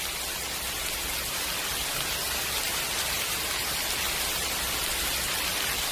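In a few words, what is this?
rain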